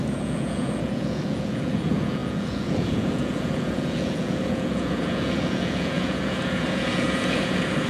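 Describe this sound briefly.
John Deere 4455's six-cylinder diesel working under load, driving a 3975 forage harvester chopping corn: a steady machine drone with a constant hum.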